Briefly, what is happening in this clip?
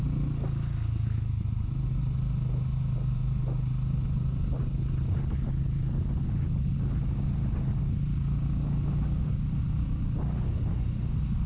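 Motorcycle engine running under way, its note held steady.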